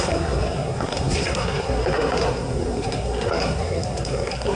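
Silicone spatula stirring lumps of jaggery in hot water in a steel saucepan to dissolve them: soft liquid sloshing and a few light scrapes against the pan, over a low steady hum.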